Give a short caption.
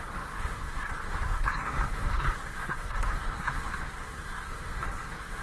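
A car driving slowly on a gravel road, heard from inside the cabin: a steady low rumble of engine and tyres with gravel road noise, swelling briefly a few times.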